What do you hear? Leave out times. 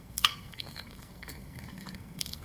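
Close-up eating sounds of pizza being bitten and chewed, with crunching and irregular wet mouth clicks.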